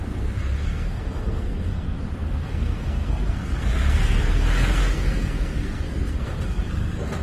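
Road traffic: a steady rumble of cars and motorbikes moving along the street, swelling as a vehicle passes close by about three and a half to four and a half seconds in.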